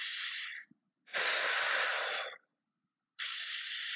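A man breathing deliberately while holding a side plank under effort: three long breaths, each about a second or more, with silent gaps between.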